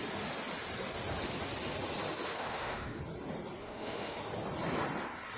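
Sea waves washing onto the beach. One wave rushes in at the start, is loudest about one and a half seconds in and then draws back, and a smaller wash follows near the end.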